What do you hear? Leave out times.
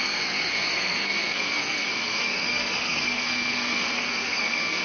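Electric food processor motor running steadily, kneading wheat flour and water into chapati dough.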